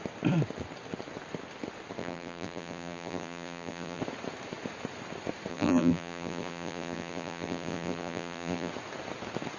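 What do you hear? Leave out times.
Heavy rain falling steadily and pattering on a plastic tarpaulin shelter overhead.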